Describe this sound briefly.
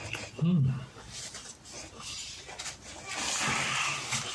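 Mostly near silence while a man eats.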